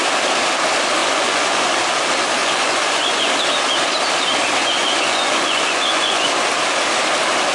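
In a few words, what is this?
stream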